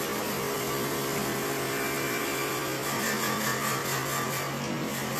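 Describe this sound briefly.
Two-spindle CNC wood turning lathe running, a steady motor hum under the hiss of the cutters turning two wooden spindles.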